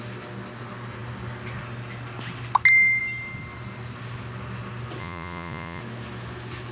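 A single bright clink about two seconds in that rings on for about a second, over a steady low hum.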